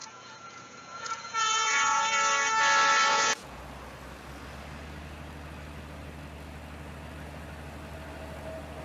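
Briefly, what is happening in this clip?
Train horn sounding in several long blasts.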